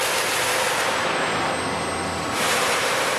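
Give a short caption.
Robotic polishing machine buffing brass faucet bodies: a spinning buffing wheel and its motor making a steady rushing hiss with a hum.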